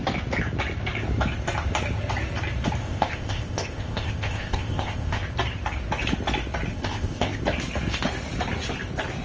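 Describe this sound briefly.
Dachshund lapping milk from a bowl: a fast, steady run of small wet clicking laps.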